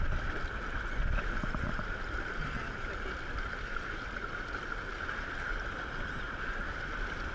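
Shallow stream running over stones, a steady rushing, with a few low thumps in the first two seconds.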